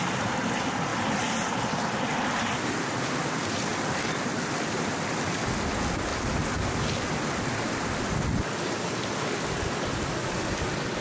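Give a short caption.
Steady rushing of a creek's flowing water.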